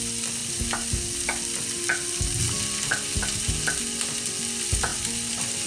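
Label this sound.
frying food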